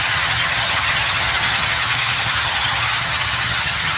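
Steady outdoor background noise: an even hiss with a low, fluttering rumble beneath it, with no distinct events.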